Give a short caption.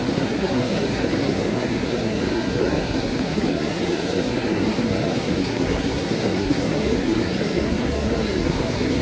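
Rushing river water: a steady, unbroken rush of fast-flowing current.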